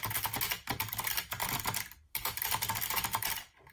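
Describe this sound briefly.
Fast touch-typing on a BenQ 6312-TA keyboard with Acer clicky leaf-spring-over-membrane switches.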